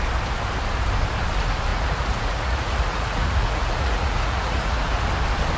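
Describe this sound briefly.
Steady rain falling, an even, unbroken hiss over a low, steady rumble.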